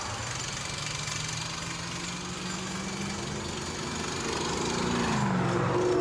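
Road traffic on a busy multi-lane road: engines humming over tyre noise. About four and a half seconds in, a vehicle's engine tone drops in pitch as it passes close, and the traffic grows louder.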